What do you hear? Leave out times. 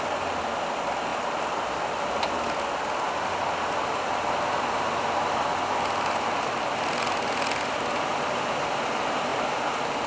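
Steady engine and road noise of a 1985 Hobby 600 motorhome on a Fiat Ducato base, driving at highway speed and picking up from about 70 to 90 km/h.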